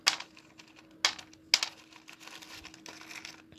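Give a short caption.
Slate pencils clicking and clattering against each other and a plastic tub as they are handled: a run of sharp clicks.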